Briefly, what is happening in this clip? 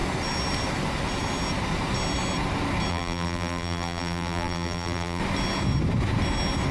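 Bus diesel engines running.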